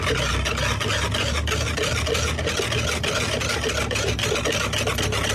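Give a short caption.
Metal wire whisk beating a soapy bubble solution in a plastic tub: a rapid, steady run of small scraping clicks as the wires stir the frothy liquid and knock against the tub.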